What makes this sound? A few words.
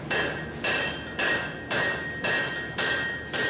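hammer and anvil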